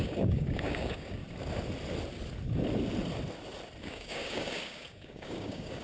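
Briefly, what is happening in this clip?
Wind buffeting a body-worn microphone while skiing downhill.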